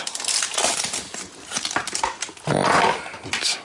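A foil trading-card pack being torn open and crinkled by hand, with scattered small crackles and rustles. A short murmur from a voice comes about three seconds in.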